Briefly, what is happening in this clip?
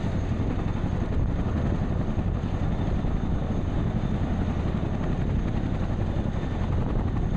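Boeing CH-47 Chinook helicopter running on the ground while warming up: its twin turboshaft engines and tandem rotors turning steadily, a constant heavy rush with a steady high whine over it.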